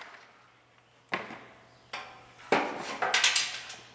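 Plastic lower valance of a truck's front bumper knocking and clattering as it is worked free of the bumper: a few separate sharp knocks, then a quick run of rattling knocks about three seconds in.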